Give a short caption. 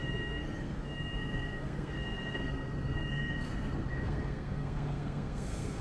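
Inside a Hyundai Rotem MRT train: a steady low hum and rumble.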